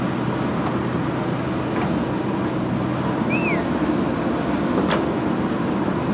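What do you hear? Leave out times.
JCB 3DX Super backhoe loader's diesel engine running steadily under load as the backhoe digs soil and swings it to the truck, with a few sharp knocks.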